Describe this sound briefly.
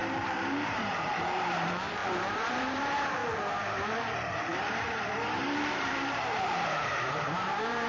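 Vintage car doing donuts.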